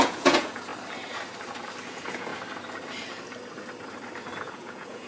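Wooden spoon stirring a thick cream sauce in a stainless steel saucepan, with two sharp knocks close together near the start and faint scraping and bubbling after.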